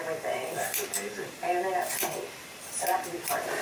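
A few sharp snips of scissors cutting through a lock of hair, spaced roughly a second apart.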